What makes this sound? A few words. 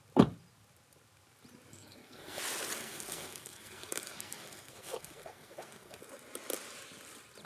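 rustling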